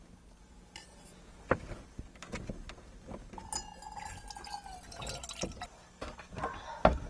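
Water running from the plastic tap of a water bucket into a stainless steel mug, its pitch rising as the mug fills. A few knocks and clicks of the mug and tap, the loudest near the end.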